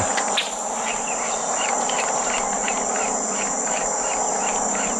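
Insects chirping steadily: a continuous high buzz with short chirps repeating a few times a second, over a steady lower hum.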